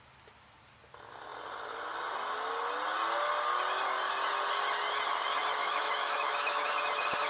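Hand-cranked megger's generator whirring as it is cranked, starting about a second in and rising in pitch as it comes up to speed, then running steady. It is putting out about 280 volts on its 250-volt range.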